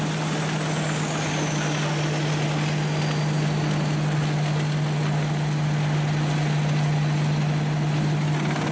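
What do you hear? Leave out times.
An engine running steadily at a constant speed.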